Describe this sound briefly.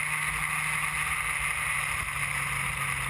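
2008 Yamaha R1's inline-four engine running at cruising speed under a constant rush of wind and road noise.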